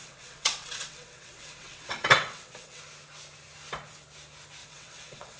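Crockery clattering on a kitchen counter as a bowl is handled over a plate to turn a milk cake out onto it: three short knocks, the loudest about two seconds in, then a faint tap.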